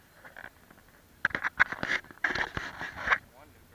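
About two seconds of indistinct voice sounds close by, in short choppy bursts starting about one and a half seconds in, with no words that can be made out.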